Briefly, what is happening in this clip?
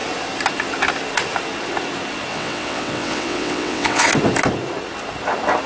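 Handling noise.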